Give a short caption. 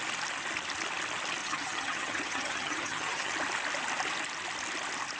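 A steady, even rushing noise, like running water, with no speech or tune in it.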